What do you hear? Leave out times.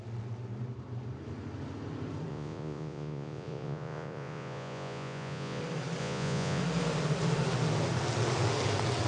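A field of dirt late model racecars with V8 engines running together around a dirt oval. The engine noise swells and fades as the pack comes around.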